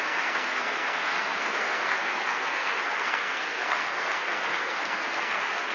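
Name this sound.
audience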